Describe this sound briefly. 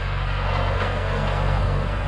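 Tractor engine running steadily under load, loud and droning, heard from inside the cab.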